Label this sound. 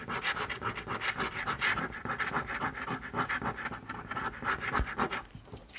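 scratch-off ticket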